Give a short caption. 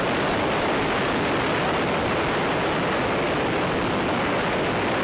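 Loud, steady drone of a weight-shift trike microlight in flight: engine and propeller running at a constant setting, mixed with wind noise on the onboard microphone.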